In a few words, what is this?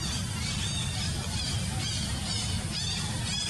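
animal calls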